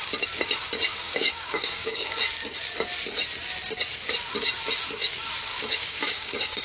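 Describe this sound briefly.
Chopped garlic sizzling as it fries in a metal kadai, stirred with a steel spatula that scrapes and clicks against the pan.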